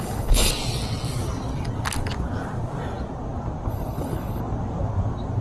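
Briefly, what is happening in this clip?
Handling noise from fishing tackle over a steady low outdoor background.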